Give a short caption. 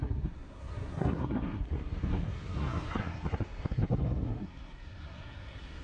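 Airflow buffeting the action camera's microphone during paraglider flight: loud wind noise that swells and drops in gusts.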